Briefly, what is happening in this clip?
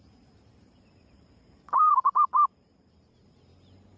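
Zebra dove (perkutut) cooing.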